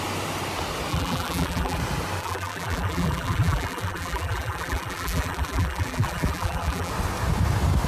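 Steady faint outdoor background hiss, with the phone microphone being handled among branches: light rustling, a sharp click about halfway through, and a few low bumps after it.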